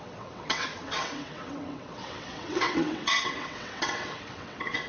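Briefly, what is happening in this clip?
Metal ladle scraping and clinking against a wok while soup is ladled out into a bowl: a string of irregular knocks and clinks, several with a short metallic ring.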